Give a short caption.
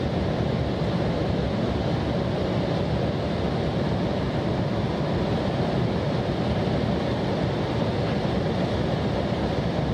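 Steady cabin noise of a jet airliner in flight: an even, unchanging rumble and hiss of airflow and engines heard from inside the cabin.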